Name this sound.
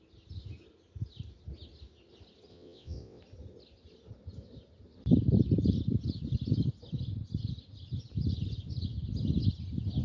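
birds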